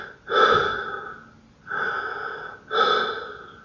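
A man breathing heavily with loud, rasping gasps, about one a second, acted as the laboured breathing of a dying man.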